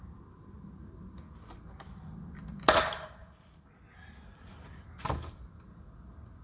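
Ramset powder-actuated nail gun firing once about two and a half seconds in, a single loud sharp crack with a short ring as it drives a nail through the 2x4 into the brick pillar's mortar joint. A second, quieter sharp knock follows a couple of seconds later.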